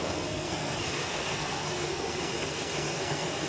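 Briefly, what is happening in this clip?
Steady jet engine noise from an F/A-18 running on a carrier's steam catapult ahead of launch.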